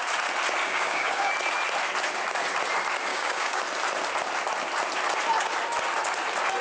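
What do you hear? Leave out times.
Audience applauding steadily in a small room, dense clapping throughout, with a few voices calling out over it.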